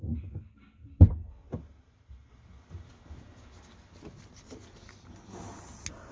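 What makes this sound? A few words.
butane torch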